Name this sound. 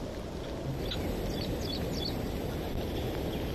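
wind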